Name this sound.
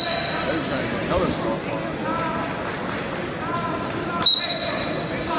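whistle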